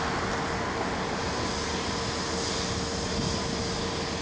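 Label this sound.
ambient noise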